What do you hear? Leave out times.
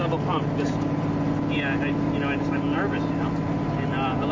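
Porsche 930 Turbo's air-cooled turbocharged flat-six heard from inside the cabin at speed on track, its note repeatedly dropping and climbing again as the driver shifts gears, over steady road and wind noise.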